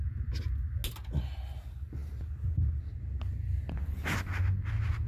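Light handling noise: scattered soft clicks and rustles, with one sharper knock about two and a half seconds in, over a low steady hum.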